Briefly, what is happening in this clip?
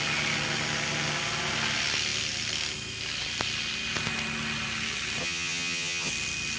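FW450 electric RC helicopter flying overhead.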